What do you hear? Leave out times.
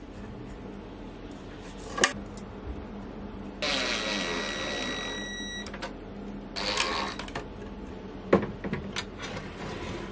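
Cordless drill driving screws in several short runs, its motor whine rising and falling, while kitchen cabinet drawer slides are being remounted. Between the runs come sharp clicks and knocks of the wooden drawer boxes and metal slides being handled.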